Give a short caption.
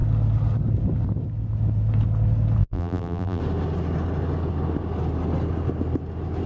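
International farm tractor engine running steadily under load while towing a wagon full of firewood logs.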